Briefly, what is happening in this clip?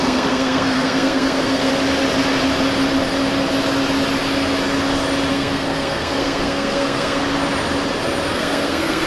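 Airbus A350's Rolls-Royce Trent XWB jet engines running at taxi idle: a steady whine and hum.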